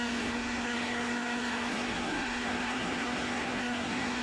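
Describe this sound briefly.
Onboard sound of a Porsche 919 Hybrid's turbocharged 2.0-litre V4 race engine. The engine note falls as the car slows for a corner, climbs in steps through several upshifts.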